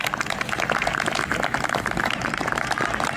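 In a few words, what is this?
applause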